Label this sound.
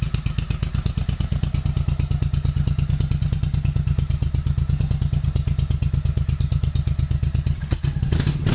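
motorcycle engine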